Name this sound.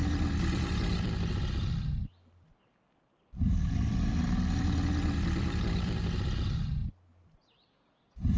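tiger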